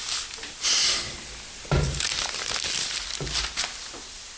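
Newspaper rustling and crinkling as it is gathered up and folded, with a dull thump about one and a half seconds in, then a few light clicks and a softer thump.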